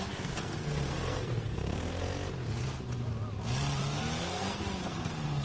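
Off-road vehicle engine revving up and down over and over, its pitch rising and falling, with a steadier engine note running underneath.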